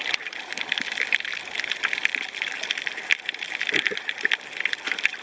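Underwater coral-reef ambience: a steady, dense crackle of small clicks and pops.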